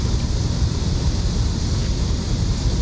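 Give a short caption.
Wind buffeting the microphone outdoors.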